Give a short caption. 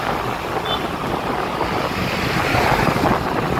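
Motorcycle riding along a road in traffic: steady wind rush on the microphone over engine and road noise.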